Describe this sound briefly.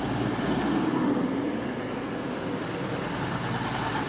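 Loaded freight hopper wagons rattling past over the rails with a clickety-clack.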